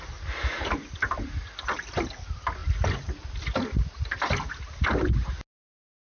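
Irregular water splashing and knocking over a low wind rumble on the microphone, cutting off suddenly near the end.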